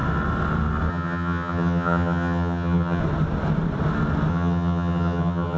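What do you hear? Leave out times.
Yamaha R15 V3's single-cylinder engine and exhaust, running loud with the dB killer removed from the silencer.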